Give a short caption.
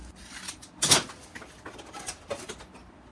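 A paper template being handled and held against the car's bare sheet-metal body: light rustles and faint taps.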